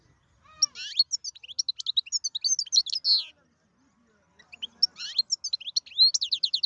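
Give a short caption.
Wild-caught European goldfinch singing: fast twittering runs of rapid high notes and trills, in about five long bursts separated by short pauses.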